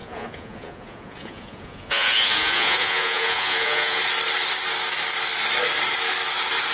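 Handheld angle grinder grinding steel: it comes in suddenly about two seconds in and holds a loud, steady whine with the hiss of the disc on the metal.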